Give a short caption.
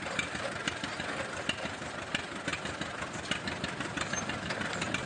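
Engine running steadily under belt load, driving an antique John Deere stationary hay press.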